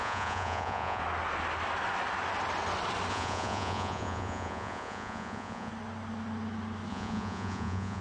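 Road traffic: an SUV drives past, its tyre and engine noise swelling over the first four seconds and fading. A second vehicle's low engine hum swells and fades again in the second half.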